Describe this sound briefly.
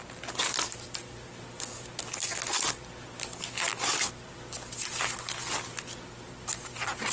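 Clear plastic sheet protectors in a ring binder crinkling and rustling as the album pages are handled and turned, in short irregular bursts with brief pauses.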